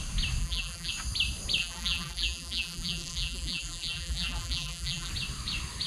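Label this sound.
animal call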